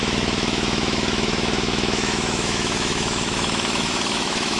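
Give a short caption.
Large sawmill circular saw running steadily and ripping lengthwise through a log of waru (sea hibiscus) wood, a constant machine hum under a continuous hiss of the blade cutting.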